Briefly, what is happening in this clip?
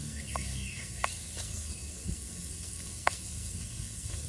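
Garlic, ginger and green and dried red chillies frying in hot oil in a pot, stirred with a wooden spoon: a steady sizzle with scattered sharp clicks and pops.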